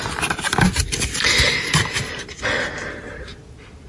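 Plastic clamshell wax-melt pack being handled: crinkling and clicking plastic, with one sharp click a little under a second in, dying away to near silence in the last second.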